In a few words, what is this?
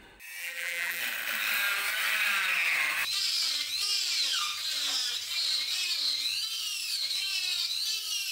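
rotary tool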